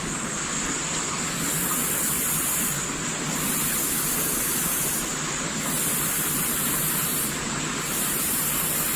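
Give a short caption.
Insects calling.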